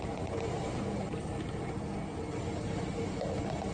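Steady background hum of machinery, with light clicks and knocks of plastic as nata de coco is scooped out of a plastic jar with a plastic cup: a few near the start and a cluster near the end.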